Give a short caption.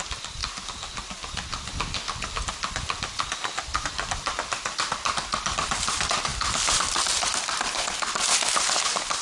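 Steel-shod hooves of a racking mare striking a paved road in a fast, even four-beat rack, a rapid run of sharp clip-clops.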